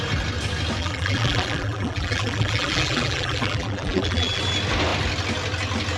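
Truck engine running steadily with a low rumble, a short high beep a little past four seconds in; the sound cuts off abruptly near the end.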